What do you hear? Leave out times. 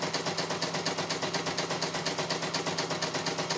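CNY E900 computerized embroidery machine stitching out a design, its needle striking in a rapid, even clatter that never lets up.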